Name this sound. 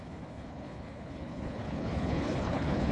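traffic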